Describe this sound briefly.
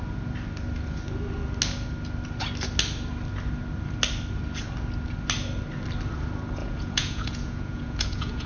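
Close-up eating sounds: scattered sharp clicks and crackles of raw shrimp shells being pulled apart and bitten, coming irregularly, over a steady background hum.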